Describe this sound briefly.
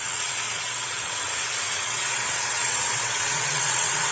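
Electric angle grinder running with a steady high whine, its disc cutting the steerer tube of a mountain-bike suspension fork.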